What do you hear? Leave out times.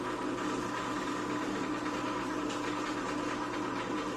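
Electric motor of a floor-standing can seaming machine running with a steady, even hum, with a few light clicks of parts being handled.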